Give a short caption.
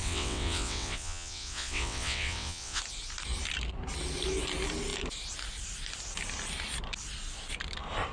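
Aerosol spray-paint cans hissing in short bursts, with clicks and rattling from the cans being handled between the bursts.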